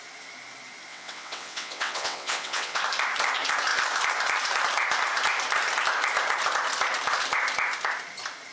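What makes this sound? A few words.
applause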